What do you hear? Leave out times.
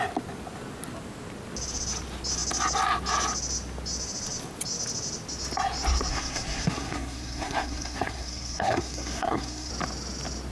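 Kitchen knife cutting raw chicken on a wooden chopping board, giving irregular knocks of the blade on the wood.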